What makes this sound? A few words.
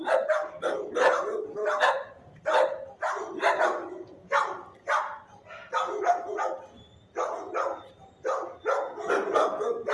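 dog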